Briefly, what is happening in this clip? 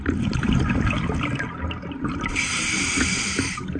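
Underwater scuba breathing through a regulator.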